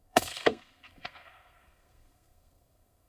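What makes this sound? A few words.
rifle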